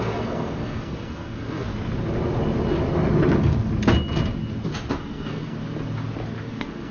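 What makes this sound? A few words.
sliding door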